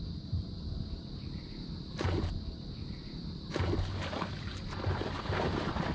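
A popper lure splashing on the surface of a pond as it is twitched, then, about three and a half seconds in, a fish, a barracuda, strikes it with a loud splash and thrashes at the surface. A steady high insect buzz carries on underneath.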